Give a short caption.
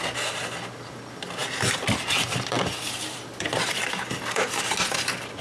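Kraft cardboard box being folded and handled: the card rustles and rubs as its flaps and tabs are bent into place, with a few sharp snaps and taps.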